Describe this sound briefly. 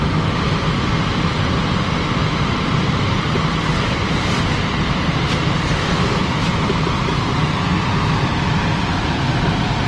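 Baileigh bead roller running steadily as a 16-gauge aluminum panel is fed through its dies to roll a joggle step.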